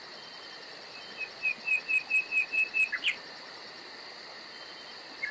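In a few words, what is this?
songbird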